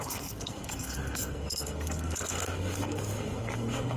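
Leather strap and metal buckle of a tree-climbing spur being handled and threaded around a boot: scattered light clicks and jingles, over a low steady hum.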